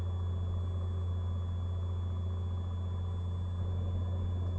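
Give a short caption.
Cessna 182's six-cylinder engine and constant-speed propeller droning steadily in the cabin on final approach.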